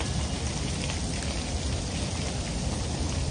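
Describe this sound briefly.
Freezing rain falling steadily, a dense patter of tiny ticks on the patio and surrounding surfaces, over a steady low rumble.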